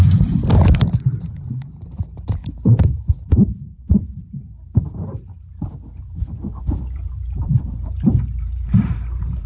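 Muffled underwater sound of swimming-pool water churning around a submerged camera: a constant low rumble with irregular knocks and thumps, and a brighter splashy burst just under a second in.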